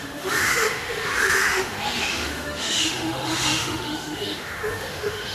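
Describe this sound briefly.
A bird calling outdoors.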